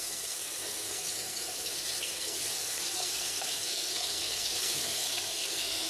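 Ginger-garlic paste sizzling and spattering as it is spooned into hot cooking oil in a pot, with a few light ticks from the spoon.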